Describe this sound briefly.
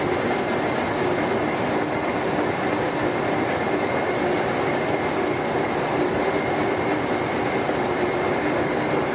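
GE/Fitchburg horizontal spline and pinion hobber running under power: a steady mechanical drone with a constant hum and a high whine from its drive and gearing.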